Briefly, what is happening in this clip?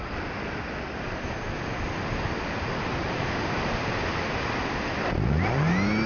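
Electric motor and propeller of a HobbyKing Walrus RC powered glider.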